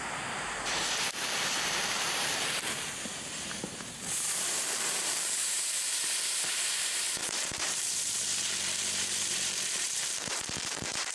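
Small ground firework fountain burning with a continuous loud hiss as it sprays sparks. It grows louder about half a second in and again about four seconds in, and a few sharp pops and crackles come near the end as it burns out.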